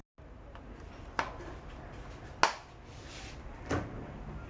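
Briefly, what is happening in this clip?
Rustling and scraping from hands rummaging in a fridge's small freezer compartment, with a few sharp knocks and clicks.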